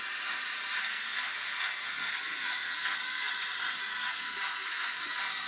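H0-scale model G4/5 steam locomotive running slowly: a steady mechanical whirr of its motor, gears and wheels on the track.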